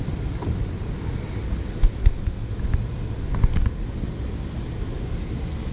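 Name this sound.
kayak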